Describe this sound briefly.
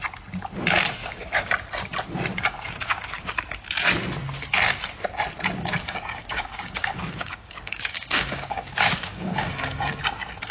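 Giant panda chewing bamboo.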